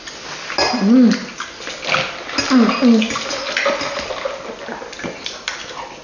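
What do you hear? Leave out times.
Metal forks clinking and scraping against bowls as pasta is twirled and scooped up, in scattered short, sharp clicks.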